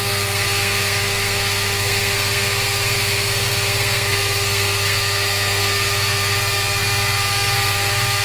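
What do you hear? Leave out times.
CNC vertical mill machining an aluminium boxway bar under flood coolant.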